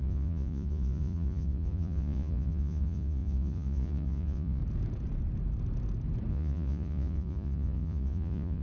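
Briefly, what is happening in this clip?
Honda ADV160 scooter riding at steady speed: a constant low rumble of wind on the GoPro microphone mixed with the single-cylinder engine running.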